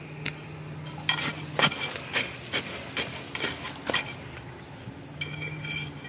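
A flat metal hand digging tool striking and chopping into stony soil, about eight sharp clinks of steel on rock chips in quick succession. Near the end comes a short grating scrape as the blade drags through the gravel.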